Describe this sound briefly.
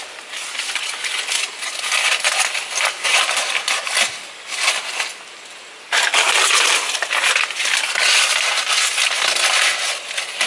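Bamboo rods and cord rustling, tapping and creaking as they are handled and lashed onto a bamboo frame by hand.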